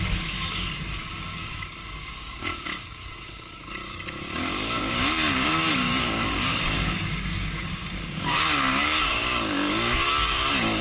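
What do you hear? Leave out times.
Onboard sound of an off-road racing engine on a motocross track, revving up and down over and over as the throttle is opened and closed, with wind rushing over the microphone.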